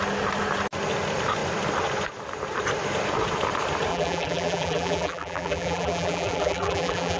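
Regular Coke boiling hard in a glass beaker, a steady bubbling hiss with small pops as its water boils off, broken by a few sudden brief dips.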